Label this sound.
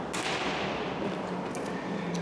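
impact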